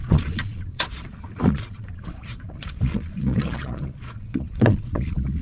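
A few sharp, irregular knocks and taps on a small fishing boat, the loudest about four and a half seconds in, over a low steady hum.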